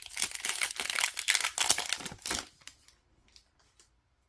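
Wrapper of an Upper Deck MVP hockey card pack being torn open and crinkled, a dense crackling that lasts about two and a half seconds, then a few faint ticks as the cards are handled.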